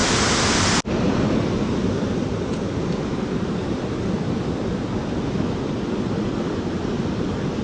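Steady rushing of a small creek's flowing water. About a second in it breaks off for an instant and comes back duller.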